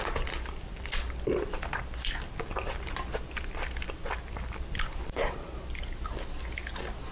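Close-miked chewing and biting of a black tiger prawn: a dense burst of wet mouth noise at the first bite, then scattered sharp clicks and softer chewing.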